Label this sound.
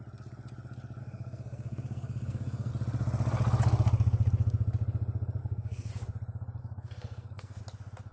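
vehicle engine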